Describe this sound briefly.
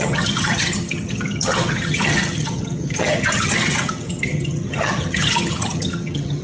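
Water splashing and sloshing in a plastic basin as hands scoop it and pour it over a baby monkey's head and back, in irregular splashes.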